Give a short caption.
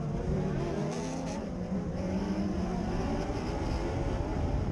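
Mod Lite dirt-track modified race car's engine heard from inside the cockpit at racing speed.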